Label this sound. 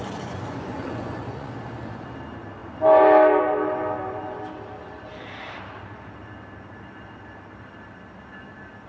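train horn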